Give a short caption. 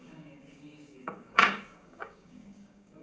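Small metal parts clinking against each other on a workbench: two groups of three sharp clicks.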